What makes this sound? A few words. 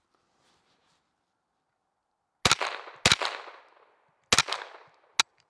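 rifle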